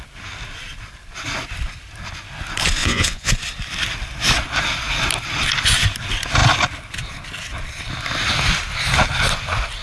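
Small plastic snow shovel scraping and knocking in snow, close to a body-worn camera, with snowsuit fabric rustling. There are several sharp knocks, the loudest about a third of the way in and again about two-thirds in.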